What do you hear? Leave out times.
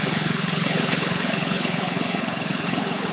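A small engine idling steadily: a low, even hum with a fast regular pulse.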